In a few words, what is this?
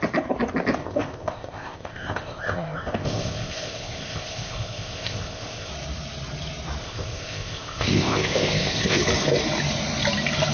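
water tap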